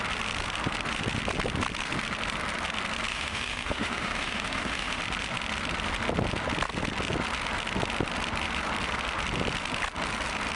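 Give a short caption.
Road traffic heard from a moving bicycle: cars running alongside under a steady noisy rush from the ride.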